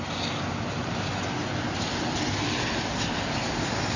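Gusty wind and rain, a steady rushing noise.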